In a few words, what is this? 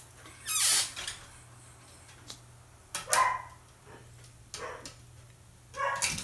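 animal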